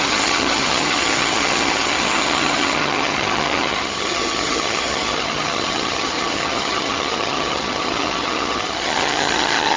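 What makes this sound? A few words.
wood lathe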